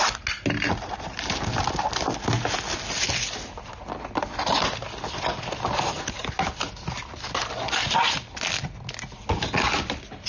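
Cardboard trading-card blaster box being torn open by hand: irregular sharp rips and scrapes of the cardboard flap and the packs being pulled out.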